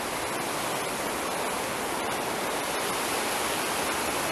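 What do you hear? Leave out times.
Fast-flowing river rushing through a stone bridge arch.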